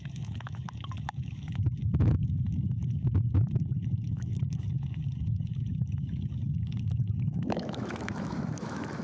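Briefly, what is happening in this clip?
Water sounds picked up by a phone held underwater while snorkeling: a muffled, steady low rumble and gurgle.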